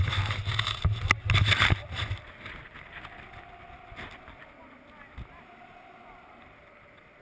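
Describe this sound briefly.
Cloth rubbing and knocking against the camera's microphone.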